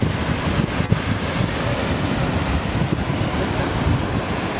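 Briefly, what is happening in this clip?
Steady rush of Salt Creek Falls, a tall plunge waterfall, pounding into its pool.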